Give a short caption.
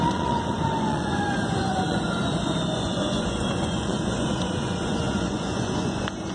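Steady jet-engine hum and cabin noise inside a Boeing 757 taxiing.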